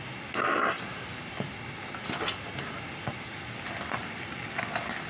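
A short noisy burst about half a second in, then light, scattered clicks and scrapes of a spoon against a stainless-steel bowl as thick cake batter is stirred.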